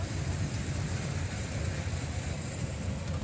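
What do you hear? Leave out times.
Funfair ambience: a steady low machine rumble under scattered crowd voices, with a few brief high arched tones.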